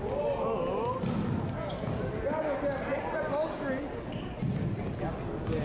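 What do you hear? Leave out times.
Basketball game in play in a large gym: the ball bouncing on the hardwood court in short sharp knocks, under a steady mix of crowd and player voices and shouts.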